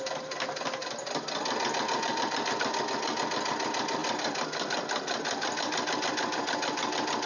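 Electric sewing machine stitching a straight seam, its needle going up and down in rapid even strokes over the motor's hum. It speeds up about one and a half seconds in and then runs steadily.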